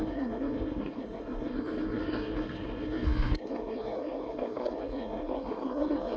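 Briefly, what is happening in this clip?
A 1:10-scale RC crawler's electric motor and drivetrain whining steadily as it crawls over rocky ground.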